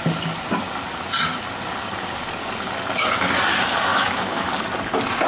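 A spoon stirring and scraping through watery black chickpea curry in a steel pan, starting about two and a half seconds in after a few faint clicks.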